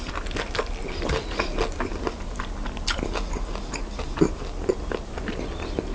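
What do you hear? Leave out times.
A person chewing fried tilapia and rice close to a clip-on microphone, with many short, irregular crunches and wet mouth sounds.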